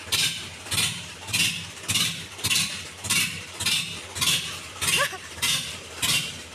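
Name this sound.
tractor engine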